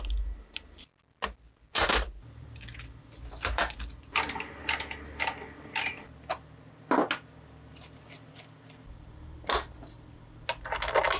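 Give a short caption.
Hand tools working on the parts of an old scale during disassembly: scattered sharp clicks and knocks, with short runs of scraping and rattling.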